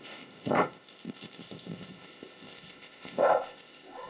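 A dog off to the side gives two short barks, one about a second in and one near the end, followed by a brief rising whine.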